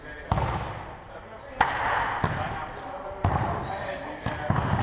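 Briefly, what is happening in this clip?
A ball repeatedly thudding and bouncing on a sports-hall floor, each impact ringing in the large echoing hall. Players' shouts and calls come and go, with short high squeaks of shoes on the court.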